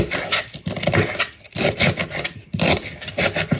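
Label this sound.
tap and knife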